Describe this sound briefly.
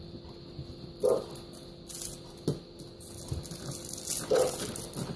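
Russian Blue kitten playing with a feather wand toy: irregular light taps and thumps of paws and toy on a hard appliance top, with brief rustling of the feathers, over a faint steady hum.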